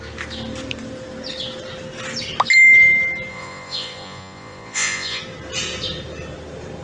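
A single sharp metallic clang about two and a half seconds in, ringing briefly as it fades. Repeated short bird chirps sound throughout.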